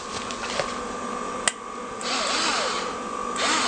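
Small electric motor of a USB-rechargeable mini garlic chopper running. A sharp click comes partway through, and a louder stretch of whirring follows in the second half.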